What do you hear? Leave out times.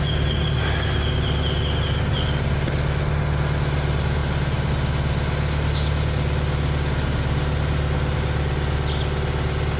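Tadano ATF 100G-4 all-terrain crane's diesel engine running steadily, a low drone, while it holds a catamaran suspended in the air.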